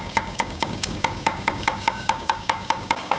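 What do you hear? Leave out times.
Cleaver chopping garlic on a round wooden chopping block.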